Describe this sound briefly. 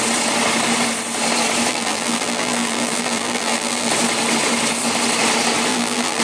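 Belt sander running steadily with a constant motor hum, while a small block of wood is held by hand against the moving belt and sanded round into a knob.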